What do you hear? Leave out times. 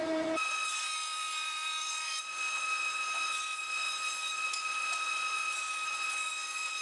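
Combination planer-thicknesser running up to speed.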